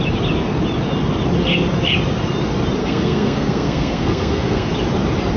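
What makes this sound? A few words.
bird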